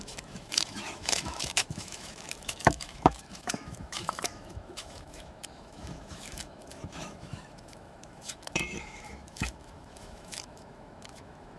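Knife cutting pork on a cutting board: irregular sharp knocks of the blade against the board, the loudest about two and a half seconds in and near the end.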